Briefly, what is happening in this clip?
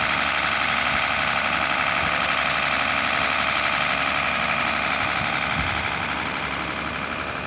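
Stationary engine driving a river water pump, running steadily at constant speed.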